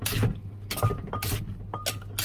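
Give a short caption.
Wooden pestle knocking in a terracotta mortar while a metal spoon scrapes and clinks against its sides, pounding Thai papaya salad.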